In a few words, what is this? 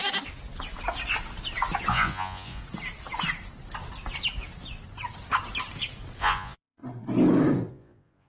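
goat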